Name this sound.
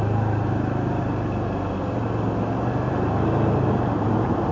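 motorcycle engine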